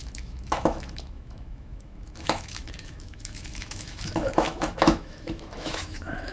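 Handling noise from an Armani Exchange Drexler AX2600 watch with its steel link bracelet and attached price tag as it is turned in the hands and laid on the table: irregular crinkling and light clicks, loudest a little after four and a half seconds in.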